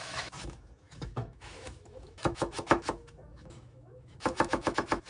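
Three quick runs of light clicks or knocks, the last the longest at several a second.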